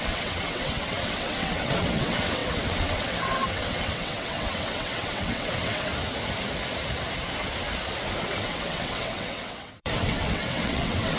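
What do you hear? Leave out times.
Steady rush of falling and splashing water from water-park slides and pools.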